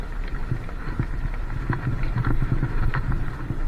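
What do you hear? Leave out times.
Bicycle riding on tarmac, heard through a bike-mounted camera: a steady low rumble of wind and tyres, with frequent small knocks and rattles.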